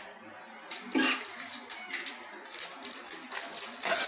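Mustard seeds spluttering in hot oil in an aluminium kadai: scattered pops at first, turning into dense crackling about four seconds in.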